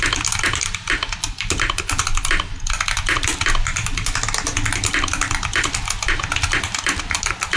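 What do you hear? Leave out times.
Continuous touch-typing on a TX65 mechanical keyboard with a brass plate, lubed T1 tactile switches and EnjoyPBT keycaps: a dense, steady stream of keystroke clacks.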